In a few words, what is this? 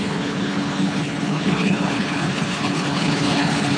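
RC boat motor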